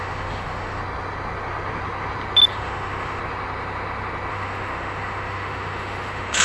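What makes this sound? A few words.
camera shutter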